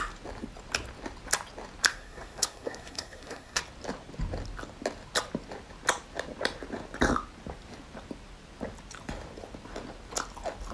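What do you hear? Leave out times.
A person chewing a mouthful of peeled lemon close to the microphone, with irregular wet mouth clicks and smacks.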